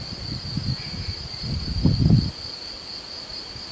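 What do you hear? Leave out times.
A continuous high-pitched insect trill, such as a cricket's, holding one steady pitch.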